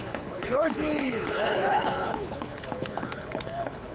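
Sideline spectators shouting and calling out as play runs on, their voices rising and falling, with many short sharp clicks scattered throughout.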